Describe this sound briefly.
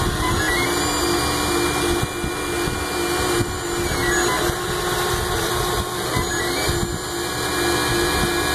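3D printer's stepper motors whining steadily as the print head traces the walls of a print, the pitch dipping and sliding at each change of direction.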